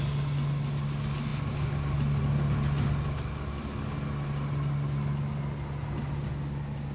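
Steady drone of the Lockheed WP-3D Orion's Allison T56 turboprop engines and propellers, heard from inside the cabin.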